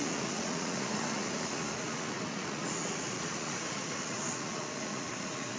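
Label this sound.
passing vehicle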